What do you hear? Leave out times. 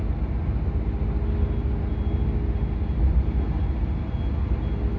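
Steady low engine rumble of cargo-handling vehicles.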